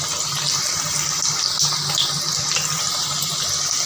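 Fish roe pakoras in gram-flour batter deep-frying in hot oil, just put in: a steady bubbling sizzle, with a few sharp crackles of spattering oil about one and a half to two seconds in.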